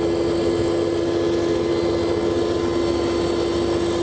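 Chhibber C-707 combined rice mill and pulverizer running at speed, grinding brick pieces into fine powder: a loud, steady hum with a constant rushing grind.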